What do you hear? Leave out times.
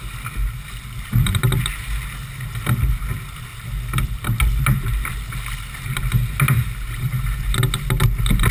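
Rumbling, gusting wind on the microphone and water rushing along the hull of a J/24 keelboat under sail.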